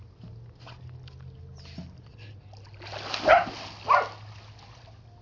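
A dog swimming in a pool, its paddling strokes splashing the water softly. About three seconds in there is a louder flurry of splashing, twice, as it churns the water.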